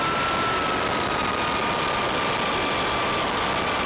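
Loud, steady hiss from a model plane's analog FPV audio feed, with a faint whistle sliding slowly down in pitch, as the plane glides in with its motor off.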